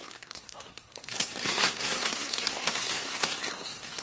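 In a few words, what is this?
plastic bag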